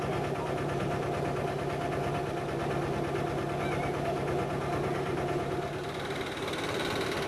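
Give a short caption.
A narrowboat's engine running steadily as the boat cruises along the canal, with an even, rapid pulsing beat.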